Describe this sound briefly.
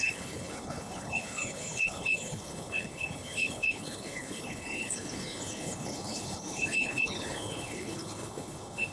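Small garden songbirds calling at a seed feeder.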